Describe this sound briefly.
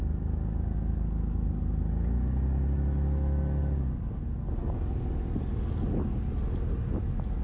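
Jeep's engine running at low revs as it crawls over sandy dirt off-road terrain, with tyre and wind noise on the microphone.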